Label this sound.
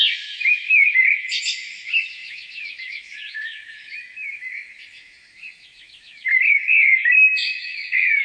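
bird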